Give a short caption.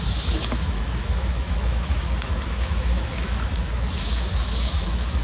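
Insects trilling steadily at a high pitch over a low rumble.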